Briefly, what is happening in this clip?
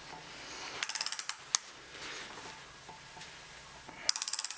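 Ratchet head of a long torque wrench clicking in three quick runs as the handle is swung back between pulls, tightening a motorcycle's steering stem nut to its 110 N·m torque spec.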